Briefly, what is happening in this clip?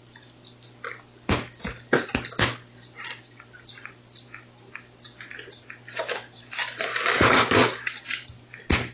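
A macaque monkey chewing and tearing at a cardboard box: scattered crackles and clicks of cardboard.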